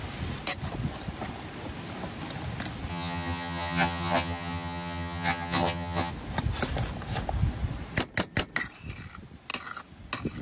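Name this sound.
cookware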